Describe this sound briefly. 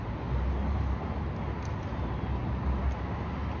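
Uneven low rumble of wind buffeting the microphone in the open air over a lake, swelling and easing in gusts, with a few faint clicks.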